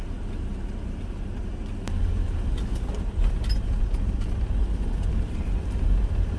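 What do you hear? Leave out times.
Hyundai Starex van driving along a road.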